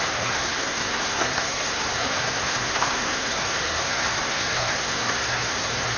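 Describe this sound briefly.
Steady rain falling on a roof, with a few scattered drop ticks and a faint low hum underneath.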